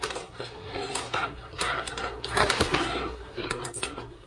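Scissors cutting into a fabric motorcycle tank bag: irregular snips and small clicks mixed with the rustle of the bag being handled.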